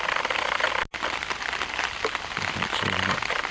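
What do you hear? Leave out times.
Light rain pattering in an even hiss of fine drops.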